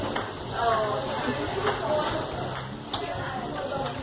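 Indistinct background voices, with short, light, high-pitched clinks, a few a second, over a steady low room hum.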